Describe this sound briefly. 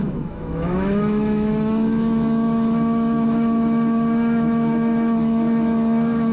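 Arctic Cat Wildcat XX race UTV engine heard from inside the cab, held at high, steady revs under full throttle.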